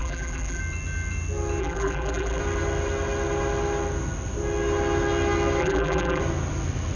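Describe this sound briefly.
Air horns of three diesel-electric GE locomotives leading a fast intermodal freight train, sounding a series of long and short blasts as the train approaches.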